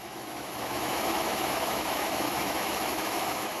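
Large pulse motor running, its big drum rotor spinning with a steady rushing whir that grows louder over the first second and then holds.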